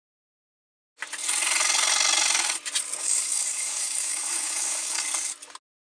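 Steel plane iron rubbed on an abrasive, a continuous scraping hiss that starts about a second in and stops shortly before the end, with a faint steady hum beneath it.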